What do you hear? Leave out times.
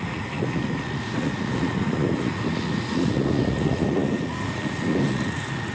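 Truck-mounted concrete boom pump running its diesel engine while the hydraulic boom is moved. A dense rumble swells and eases, and a thin, steady high whine runs along with it.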